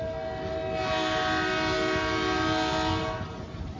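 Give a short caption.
Ellis & Eastern freight locomotive's air horn sounding several notes at once in two long blasts.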